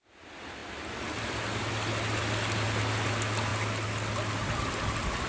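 A steady rushing, hissing noise like flowing water, fading in over the first second after a single click, with a low hum underneath through the middle.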